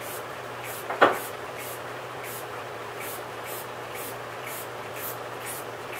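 Small finger-pump spray bottle misting plant leaves: about a dozen faint hissing squirts, roughly two a second, ending near the end. A single short knock about half a second in is the loudest sound.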